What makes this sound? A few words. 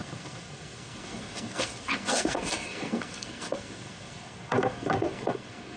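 knocks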